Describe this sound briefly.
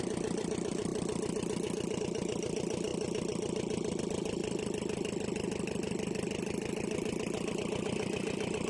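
Kubota four-cylinder diesel, freshly rebuilt with new piston rings, running on a stand.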